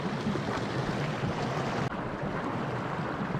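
Creek water rushing and splashing close to the microphone, a steady loud noise with a slight change about one and a half seconds in.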